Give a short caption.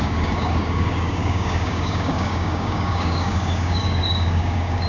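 Caterpillar motor grader's diesel engine running close by as the grader works gravel with its blade, a steady low drone.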